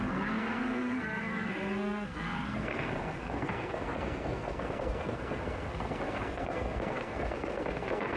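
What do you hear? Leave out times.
A herd of cattle mooing, many overlapping rising-and-falling calls over a steady rumble of the moving herd.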